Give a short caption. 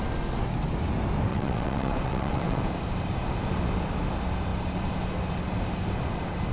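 Motorcycle engine running at a steady road speed under steady wind and road noise, its pitch drifting gently up and down with the throttle.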